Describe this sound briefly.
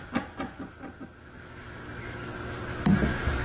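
A two-legged cat's front claws and paws scratching and knocking on a carpeted cat tower as he pulls himself up: a run of quick soft knocks and scratches.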